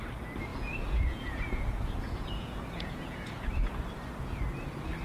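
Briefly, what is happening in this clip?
Small birds chirping and twittering in the lineside trees over a steady outdoor hiss.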